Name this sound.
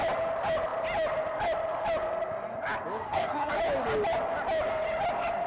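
dog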